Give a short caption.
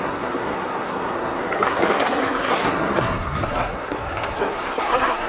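River water splashing and sloshing as a hooked smallmouth bass thrashes at the surface close to a wading angler, swelling louder several times.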